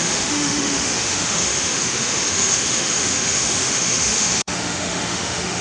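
Steady rushing noise of water running from a kitchen tap into a steel sink, over a constant low machine hum. It cuts out for an instant about four and a half seconds in.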